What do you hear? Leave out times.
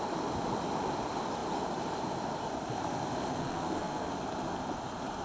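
Surf washing and breaking on a rocky shore, with wind buffeting the microphone: a steady rushing noise.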